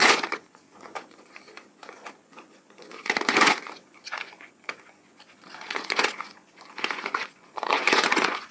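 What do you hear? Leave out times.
Whipped soap foam squeezed and kneaded in bare hands: a run of irregular wet crackling and squishing. Several squeezes stand out louder.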